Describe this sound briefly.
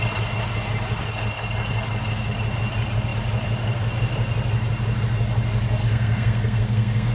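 Supercharged 5.3-litre V8 in a 1968 Chevy C10 idling steadily.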